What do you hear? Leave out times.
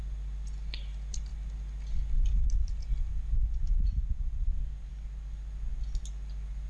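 Computer keyboard keystrokes and mouse clicks as a password is typed in, scattered and irregular, over a steady low hum.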